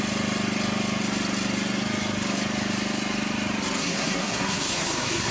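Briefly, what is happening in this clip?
Mini excavator's small engine running steadily under load while the machine digs.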